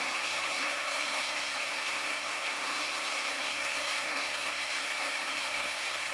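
Built-in coffee grinder of a Philips EP5443 LatteGo espresso machine grinding beans at the start of a cappuccino cycle: a steady motor whine under rough grinding noise.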